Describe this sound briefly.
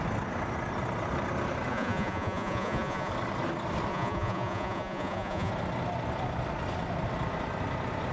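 Heavy truck tractor units (Scania, DAF, Volvo) pulling slowly past one after another, their diesel engines running.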